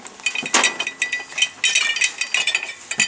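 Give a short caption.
Metal fittings of a draught horse's cart harness (chains, rings and buckles) clinking and jingling as the harness is handled and put on, with a few sharp knocks.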